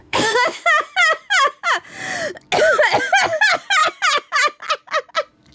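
A woman laughing hard: a long run of short, high-pitched laughs about three a second, with a drawn-in breath about two seconds in, dying away about five and a half seconds in.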